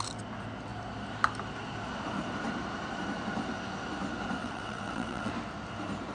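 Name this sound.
pouring water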